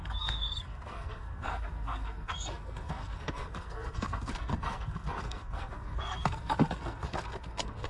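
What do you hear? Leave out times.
White Swiss shepherd panting hard while running, with a dense patter of scuffing steps over a steady low rumble.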